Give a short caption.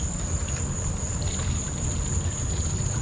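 Summer creek-side ambience: a steady, high-pitched insect buzz over a low rumble, with a few sharp clicks scattered through it.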